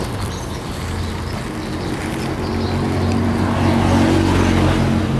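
A motor vehicle's engine running past. It grows louder to a peak about four seconds in, then begins to fade.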